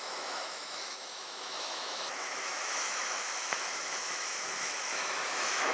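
Cutting torch flame hissing steadily as it melts a seized bearing race off a windmill compressor's crankshaft.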